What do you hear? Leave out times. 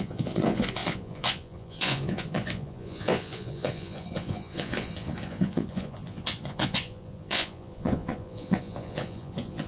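Irregular clicks, taps and knocks of hard plastic and small screws as a DeWalt drill battery pack is unscrewed with a T10 bit and its plastic case pulled apart.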